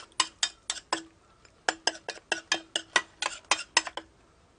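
Metal spoon knocking and clinking against the side of a bowl while stirring chicken in a thick masala marinade, about four to five ringing knocks a second. There is a brief pause about one and a half seconds in, and the knocking stops a little after four seconds.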